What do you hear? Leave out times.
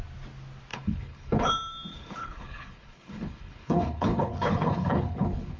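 Handling noises around a portable bandsaw mill: a string of knocks, scrapes and steps on the mill's steel track and on wooden boards.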